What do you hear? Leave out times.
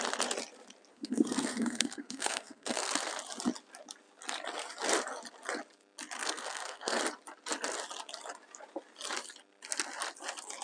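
Compost being poured from a plastic multi-purpose compost bag into a container.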